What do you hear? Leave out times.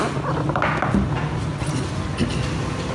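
Cardboard smartphone box being opened by hand: the lid slides off and the box pieces are handled on a table.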